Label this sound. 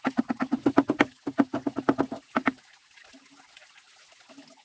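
chicken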